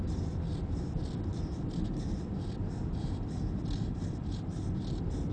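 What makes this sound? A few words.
dog snoring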